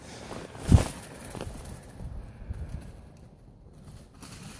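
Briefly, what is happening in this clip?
Footsteps and rustling on grass with a few soft knocks, and a quiet gap.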